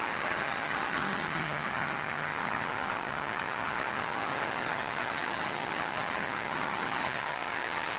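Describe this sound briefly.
Steady city road traffic: cars driving past with a continuous rush of engine and tyre noise.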